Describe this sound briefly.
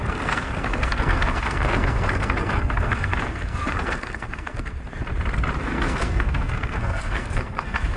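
Mountain bike descending a dry, stony dirt trail: tyres rolling over loose gravel and the bike rattling over stones.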